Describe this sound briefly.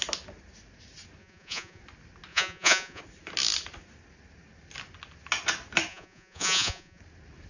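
Hand ratchet with a socket on an extension clicking in repeated short bursts as the water pump bolts are run down on a BMW S38 engine block.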